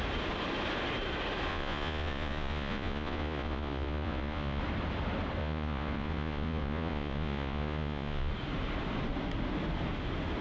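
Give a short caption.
Boeing 747-400's four GE CF6-80C2B1F turbofans at takeoff power, a steady jet roar as the aircraft rolls away down the runway.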